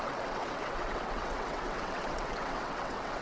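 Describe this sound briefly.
Eel River running fast over a gravel bar and shallow riffles: a steady rushing of water.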